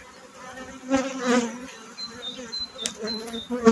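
Honeybees buzzing around an open hive, a steady wavering hum, with a couple of sharp clicks near the end as the wooden frames are handled.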